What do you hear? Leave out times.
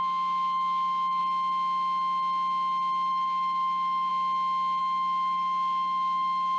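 NOAA Weather Radio warning alarm tone: a single steady 1050 Hz tone held unbroken, the signal that a warning message is about to follow.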